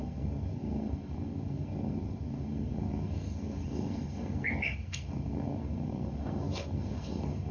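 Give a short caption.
Kitten purring steadily and softly.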